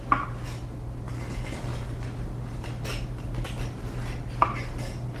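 A few scattered light metallic clicks and clinks of small fly-tying tools being handled at the vise, the sharpest one shortly before the end, over a low steady hum.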